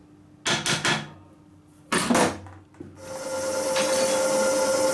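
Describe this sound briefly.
Scattered knocks and scrapes of chips being cleared off a milling machine table.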